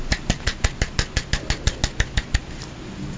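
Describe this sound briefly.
Light handling and tapping sounds on a tablet and its case: a click, a brief rustle and a soft thump.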